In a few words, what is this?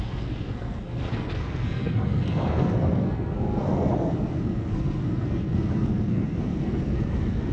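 wind and water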